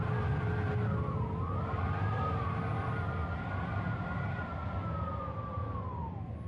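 Hurricane-force wind howling around roll-down storm shutters and sliding glass doors: a high, wavering whistle that rises and falls over a deep, steady rumble. The whistle sinks and fades near the end.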